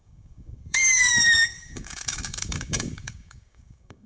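A firework whistle: a loud, shrill whistle lasting under a second, its pitch falling slightly, followed by scattered sharp clicks.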